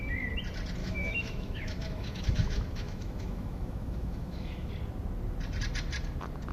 Sound effects > Animals
A peaceful ambient field recording of birds singing in a quiet urban garden, captured in stereo. Recorded in early spring using a mobile phone microphone. Ideal for use in meditation, ambient soundtracks, background layering, or nature projects. No processing or effects applied – natural, unedited soundscape.